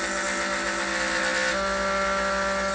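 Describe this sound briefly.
CNC router milling a wooden coaster.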